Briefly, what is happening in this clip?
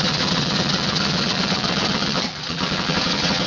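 1925 Harley-Davidson JD's V-twin engine running fast and rough, with a rapid firing beat, on its first run in decades.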